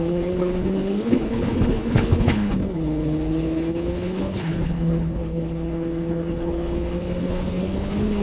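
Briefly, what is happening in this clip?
Turbocharged Tofaş Doğan engine pulling hard through the gears. Revs climb steadily and fall at each gear change, several times. A thin high whistle rises with the revs on each pull.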